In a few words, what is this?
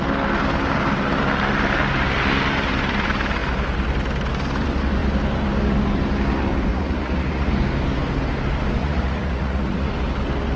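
helicopter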